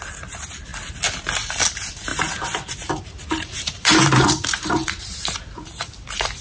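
Origami paper being folded and creased by hand: faint crinkling rustles and small crackles, with a louder rustle about four seconds in.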